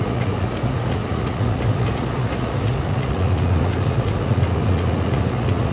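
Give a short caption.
Steady low drone of a car's engine and tyres heard from inside the cabin while driving on a snow-covered highway.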